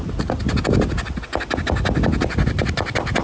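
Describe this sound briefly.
Small plastic scraper scraping gummy vinyl-wrap adhesive off a boat hull in quick, repeated short strokes.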